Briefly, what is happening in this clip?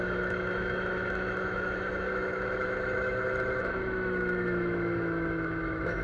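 In-car sound of a Porsche 911 GT3 race car's flat-six engine running hard at high revs.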